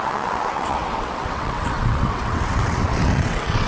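Steady city traffic noise, with a low rumble growing louder about halfway in.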